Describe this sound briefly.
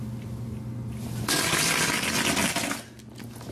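A cat crunching dry kibble off the floor: faint, scattered crunches over a steady low hum.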